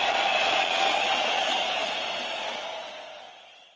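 A steady wash of live rock-show noise left over from the end of the band's number, fading out to silence by the end.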